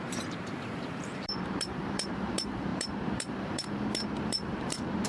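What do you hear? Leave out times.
Hammer driving metal tent pegs into stony ground.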